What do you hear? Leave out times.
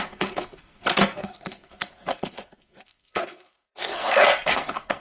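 Fingerboard ridden by hand on wooden and particle-board ramps and a table: runs of small wheels rolling, broken by sharp clicks of the board striking and landing.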